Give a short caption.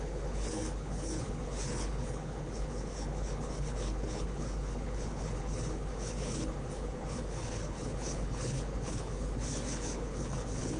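Pencil scratching faintly on drawing paper in many short, irregular sketching strokes.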